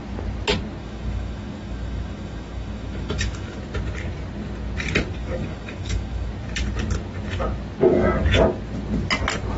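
Abloy Exec disc-detainer lock being worked with its key: a sharp metallic click less than a second in, then a scattered run of lighter clicks and a brief rustle of handling.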